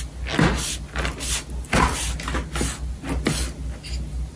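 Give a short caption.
Large kitchen knife chopping down through rolled phyllo pastry in a metal sheet pan: a series of short, sharp cuts.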